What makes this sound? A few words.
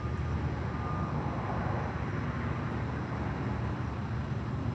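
ambience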